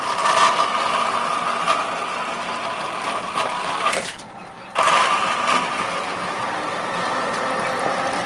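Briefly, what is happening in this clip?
A Tri-ang model railway train running on its track: the locomotive's small electric motor whirs steadily while the wagons' wheels rattle over the rails.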